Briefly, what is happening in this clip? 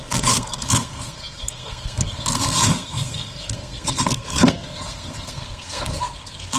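A cleaver chopping lemongrass on a round wooden chopping board.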